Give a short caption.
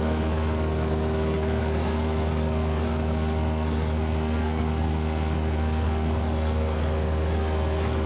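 Light aircraft's piston engine and propeller droning steadily inside the cockpit, holding an even note in cruise flight.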